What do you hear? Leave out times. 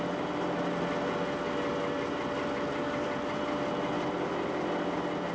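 Idling engine of a 1987 Ford C-Series garbage truck, a steady hum heard through its open cab door.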